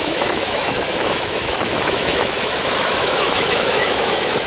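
Sea surf breaking and washing up the sand in a steady rush, with wind buffeting the microphone.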